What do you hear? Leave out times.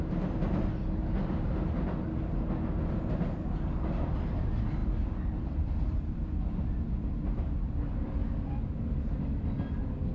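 Cabin sound of an old local electric train running on the rails: a steady low rumble.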